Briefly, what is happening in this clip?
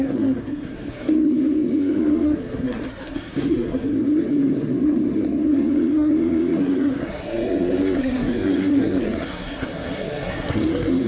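Dirt bike engine on a trail ride, revving up in rising surges and easing off again and again as the throttle is opened and closed, over a steady low rumble.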